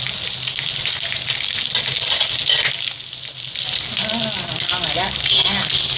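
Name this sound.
frying food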